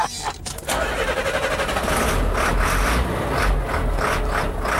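Hauler truck's engine being started: the starter cranks briefly and the engine catches about a second in, then runs steadily with a deep rumble.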